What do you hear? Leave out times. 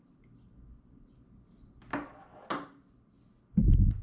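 Desk handling noises: a few light clicks and two short rustling scrapes as a Sigma lens dock and its USB cable are handled.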